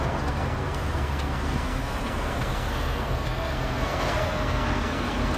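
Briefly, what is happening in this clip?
Steady road traffic noise.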